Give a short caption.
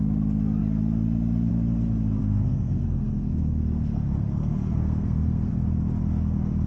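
Off-road buggy engine running under load as it crawls over slickrock and sand, heard close up from on the vehicle.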